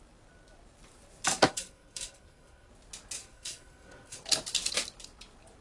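A run of sharp clicks and taps at irregular intervals. The loudest is about one and a half seconds in, and a quick cluster follows around four and a half seconds in.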